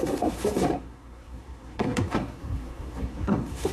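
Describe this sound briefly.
Eggs being set into a clear plastic refrigerator-door egg tray: clicks and rubbing of eggshell against plastic in four separate bouts, one egg at a time.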